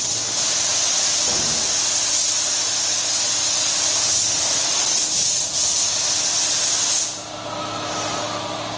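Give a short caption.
Compressed-air spray gun hissing steadily while spraying a lacquer top coat onto a wooden door.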